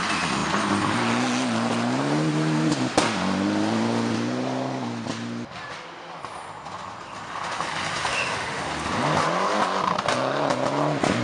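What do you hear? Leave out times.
Rally cars passing at speed on a gravel stage, in two separate passes: the engine note rises and falls with gear changes and lifts of the throttle, over the noise of tyres and flung gravel.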